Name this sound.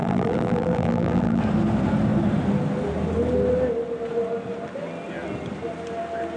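boat engine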